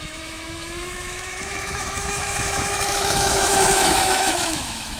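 RC hydroplane's 3670-size 2650kv brushless motor whining at full throttle, driving its propeller through a flexible shaft, with the boat's hull and spray hissing on the water. The whine climbs slightly in pitch and grows louder, is loudest about four seconds in, then drops in pitch and fades near the end.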